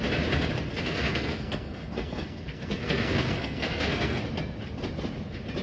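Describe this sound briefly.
Freight cars of a CSX train rolling past close by.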